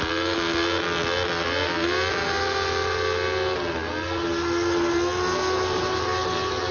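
An engine held at high revs during a tyre burnout, with smoke pouring off the spinning tyre. The revs sag and climb back twice.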